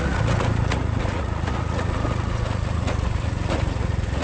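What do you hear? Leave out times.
Small motorcycle engine idling with a fast putter.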